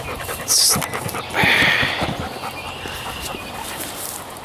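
A dog panting and snuffling close to the microphone: a short breathy hiss about a second in and a longer one around two seconds, then quieter.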